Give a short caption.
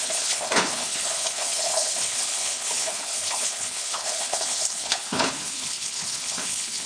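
Shrimp and potato slices sizzling in oil in a frying pan with a steady hiss, stirred with chopsticks that now and then click and scrape against the pan.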